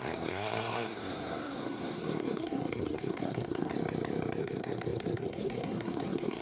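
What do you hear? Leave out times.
Early Partner 90cc single-cylinder two-stroke chainsaw engine running loud at high revs.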